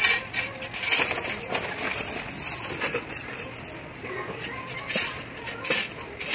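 Glass chandelier rods clinking lightly against each other and the metal fittings as they are handled, with rustling of the packing wrap, in irregular short clicks.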